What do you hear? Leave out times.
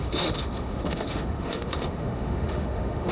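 Steel rods clinking and scraping against a black iron plate as a pot stand is pieced together: a series of irregular metallic clinks.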